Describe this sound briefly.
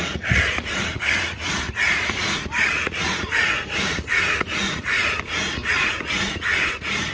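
Large stand-up hand air pump being worked up and down, each stroke forcing a whoosh of air through its hose into an inflatable kayak's side chamber in a quick, even rhythm.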